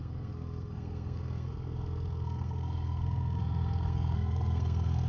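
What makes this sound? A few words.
car exhaust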